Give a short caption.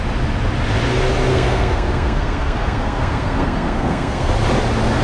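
Steady road and engine noise from a car driving on town streets.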